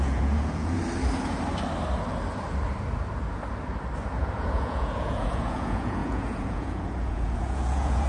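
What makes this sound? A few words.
ambient noise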